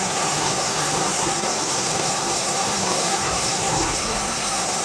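Hydradermabrasion facial machine running: a steady motor hum with an even hiss over it.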